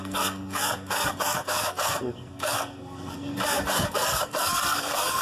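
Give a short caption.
Cordless drill working.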